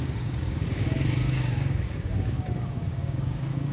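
Street traffic: a motor vehicle engine running close by, a steady low hum over general road noise.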